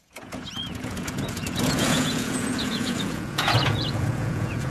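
A motor running with a steady low hum, beginning after a moment of silence. Short high chirps sound over it, and there is a sharp click about four and a half seconds in.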